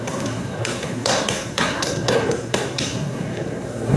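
A few sharp taps and knocks at irregular intervals, the clearest about a second and a quarter in, near the middle and near the three-quarter mark, over a steady low hum.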